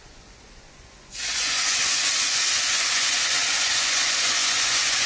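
Soy sauce and mirin sauce poured into a hot oiled frying pan of potato cakes, setting off a loud, steady sizzle that starts suddenly about one and a half seconds in.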